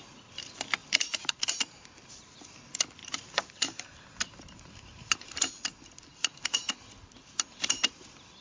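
Ratcheting PVC pipe cutter cutting through 1-inch Schedule 40 PVC pipe: a series of sharp, irregular clicks as the handle is squeezed and the ratchet advances the blade.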